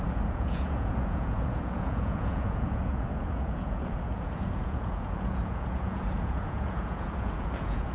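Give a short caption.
City street traffic.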